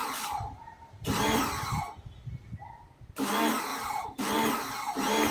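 Total 1400-watt electric pressure washer motor starting and stopping in several short bursts, each about a second long, rising and then falling in pitch as the trigger gun is squeezed and let go.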